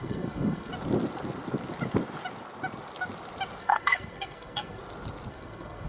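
A few short bird calls: one right at the start and two close together about four seconds in, with wind buffeting the microphone underneath.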